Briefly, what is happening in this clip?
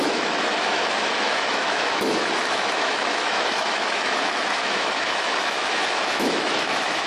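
Strings of firecrackers crackling without a break.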